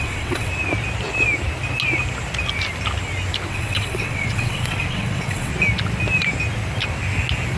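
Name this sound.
snail shells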